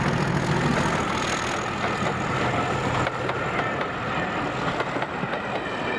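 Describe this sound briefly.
Heritage diesel locomotive working hard as it approaches and passes.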